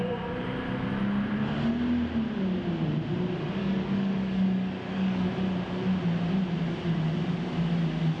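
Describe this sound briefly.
Turbocharged diesel super farm pulling tractor running flat out down the track.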